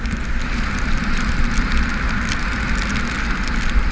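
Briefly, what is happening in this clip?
Steady hiss of bicycle tyres rolling on a wet road in rain, with a low wind rumble that swells now and then and scattered sharp ticks of raindrops hitting the camera housing.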